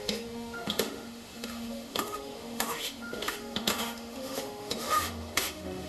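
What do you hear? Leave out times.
Spatula stirring grated carrots for gajar ka halwa as they fry in a pan.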